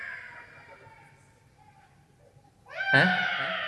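A man's drawn-out voice. A long vowel fades out with falling pitch at the start, then there is a near-silent pause of about two seconds. About three seconds in comes a long, stretched "hyaan" that rises sharply and then slowly falls in pitch.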